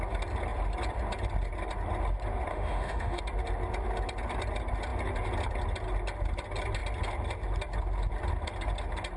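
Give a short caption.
Class 3 off-road race truck driving steadily at speed over a rough dirt trail: engine running under load, mixed with chassis and road noise.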